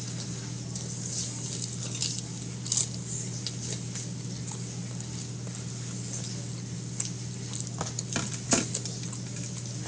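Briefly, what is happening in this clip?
A person eating crinkle-cut fries by hand from a foam takeout box: faint chewing and small clicks and rustles of handling over a steady low hum.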